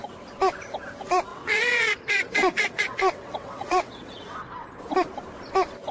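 Ducks calling: a run of short, nasal quacks a fraction of a second apart, with one longer wavering call about two seconds in and a pause around four to five seconds.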